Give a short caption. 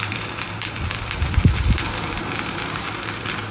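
Potassium permanganate and glycerin igniting.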